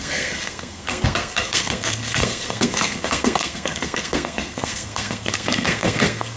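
Metal spoon stirring a thick syrup mixture in a clear plastic tub: quick, irregular taps and clicks of the spoon against the tub, several a second.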